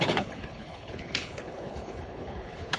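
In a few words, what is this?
skateboard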